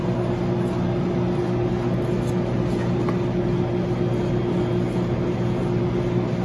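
Steady mechanical hum of kitchen machinery, with a constant low drone.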